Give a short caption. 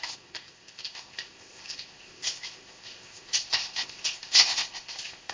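Nunchucks being swung and twirled, rattling and clacking in quick, irregular clusters of sharp clicks.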